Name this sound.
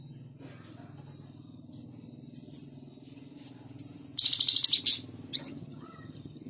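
songbird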